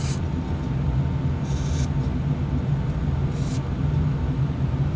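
Felt-tip marker scratching in three short strokes on a steel fixed-blade broadhead, over a steady low hum.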